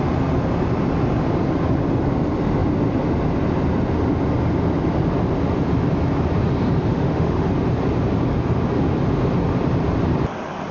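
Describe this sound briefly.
Steady cabin noise inside a car driving at speed: tyre and engine rumble.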